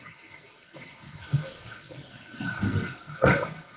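Mostly near silence, then faint low murmurs and one sharp click shortly before the end.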